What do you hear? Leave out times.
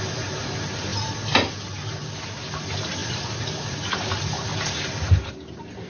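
Kitchen faucet running steadily into a sink while a measuring cup is rinsed under it, with a few knocks of the cup.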